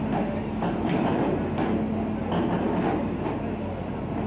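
Komatsu excavator's diesel engine running steadily with a low, even drone while the bucket is held still. A sharp metallic knock about half a second in, with a few lighter knocks around two and a half seconds in.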